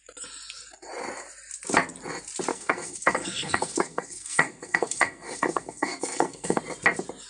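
Stone roller crushing dry-fried jackfruit seeds on a stone grinding slab (shil-pata): a rapid, irregular run of sharp cracks and stone-on-stone knocks as the hard seeds break. It starts about one and a half seconds in, after a softer scrape.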